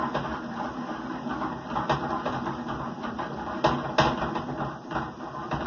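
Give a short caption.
A skillet of tortellini in simmering broth being shaken back and forth over a gas burner: the pan scrapes and rattles on the cast-iron grate, with a few sharp clinks.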